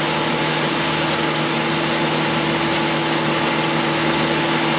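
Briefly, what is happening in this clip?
Iseki Japan 4075 combine harvester running as it cuts and threshes rice, its diesel engine a steady hum with a higher whine above it, growing steadily louder as the machine approaches.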